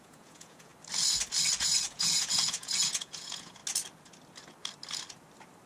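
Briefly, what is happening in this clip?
Chain hoist lowering a transmission.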